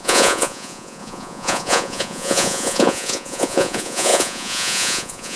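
Cardboard box and packing being handled by hand: irregular rustling and scraping of corrugated cardboard flaps, with a few short knocks, the loudest a little after two and a half seconds in and just before three and a half seconds in.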